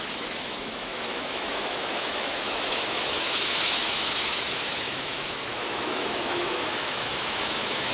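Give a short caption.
WashTec SoftWash car-wash gantry at work: water spraying and the rotating brushes sweeping over the car make a loud, steady rushing hiss. The hiss swells several times.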